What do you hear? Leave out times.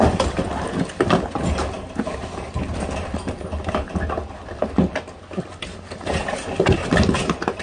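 Four-week-old puppies chewing, gnawing and tearing at raw meat and bone.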